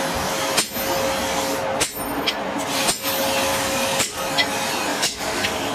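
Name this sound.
hammer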